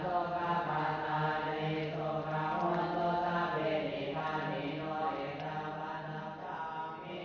Luang Prabang, Wat Mai, Ceremony
Short extract, longer recordings coming soon.
Luang Prabang, Laos, 20 April 2009, 18:00